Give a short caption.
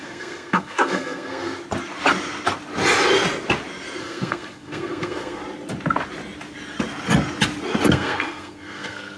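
Scattered scuffs, knocks and rustling of someone moving through a narrow rock-cut cave passage, with a few louder scraping bursts.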